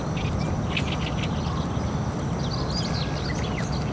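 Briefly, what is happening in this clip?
Small birds chirping and twittering in the background, scattered short high calls over a steady low outdoor rumble.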